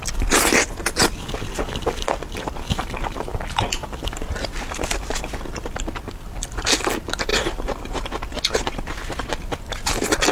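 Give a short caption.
Close-up eating sounds of a person eating spicy marinated seafood: crunchy bites, wet chewing and crackles, irregular.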